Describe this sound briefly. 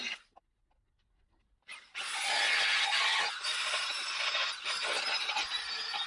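Narrow belt file sander grinding down the welds on a steel repair patch.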